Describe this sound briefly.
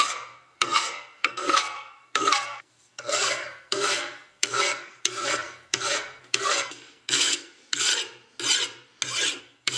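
Flat hand file scraping across the steel head of an old ball-peen hammer clamped in a vise.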